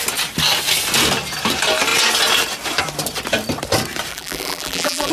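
Household junk being carried and handled, clinking and clattering in a run of irregular knocks and rattles.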